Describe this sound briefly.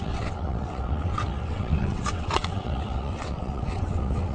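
Wind buffeting the microphone in a steady low rumble, with scattered sharp crunches and cracks as a man bites and chews a slab of ice.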